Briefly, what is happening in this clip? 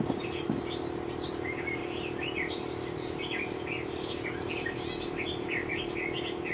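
Small birds chirping and twittering in quick clusters over a steady low hum.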